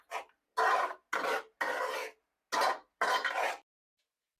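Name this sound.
spoon stirring pot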